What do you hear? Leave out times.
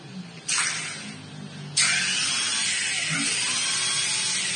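Starter motor with a repaired carbon brush holder, bench-tested on a car battery and spinning free under power.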